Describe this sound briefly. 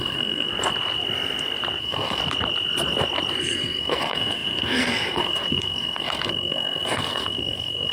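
Night insects, cricket-like, trilling steadily on one high note.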